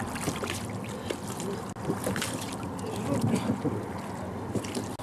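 Water sloshing and splashing around a man in the water as he hauls himself up onto the outboard motor's anti-cavitation plate at the stern of an inflatable boat, with scattered knocks against the boat and motor.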